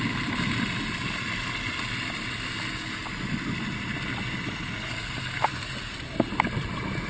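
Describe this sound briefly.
Scuba diver breathing on a regulator, heard underwater.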